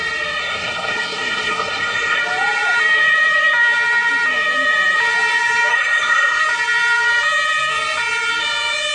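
German two-tone emergency sirens (Martinshorn) on arriving fire-brigade vehicles, several overlapping and out of step, each switching between a high and a low note about every three-quarters of a second. They grow louder over the first few seconds as the vehicles approach.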